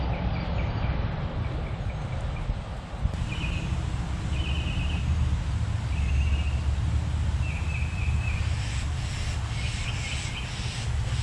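Gusty wind buffeting the microphone with a steady low rumble, with birds calling over it: short repeated notes near the start, then several harsh calls from about three and a half to eight and a half seconds in.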